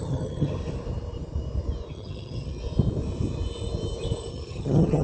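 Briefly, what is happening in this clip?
Small radio-controlled model plane flying overhead.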